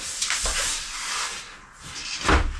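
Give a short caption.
Scattered knocks and clatter.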